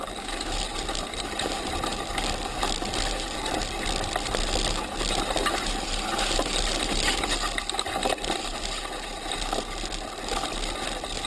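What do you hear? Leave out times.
Mountain bike clattering down a rough, muddy forest trail, heard through a camera fixed to the bike: a continuous jumble of clicks, knocks and rattles from the bike jolting over the ground, with tyre noise underneath.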